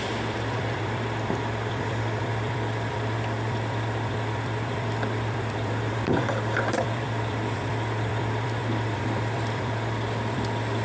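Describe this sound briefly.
Mack/Leach rear-loader garbage truck idling with a steady low drone.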